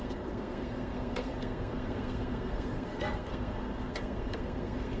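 A few short, sharp clicks and taps, the loudest a little past three seconds in, as the rubber locating nubs of a new oil pan gasket are pressed through the holes in the pan's flange and the pan is handled. A steady low hum runs underneath.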